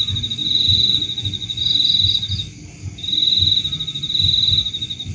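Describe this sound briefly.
Insects chirping steadily.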